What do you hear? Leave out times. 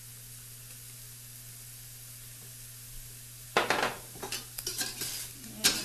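Shrimp sizzling in a stainless steel skillet with a steady hiss.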